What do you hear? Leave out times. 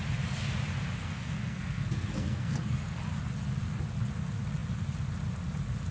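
Beaten egg sizzling in oil on a steel flat-top griddle over a steady low hum.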